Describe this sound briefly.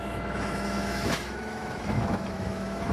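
Garbage truck's hydraulics whining steadily over the running engine, the whine dipping briefly in pitch several times, while the automated arm lifts a green yard-waste cart and dumps it into the hopper. Knocks and clatter from the cart and arm, and dry grass and brush falling into the hopper.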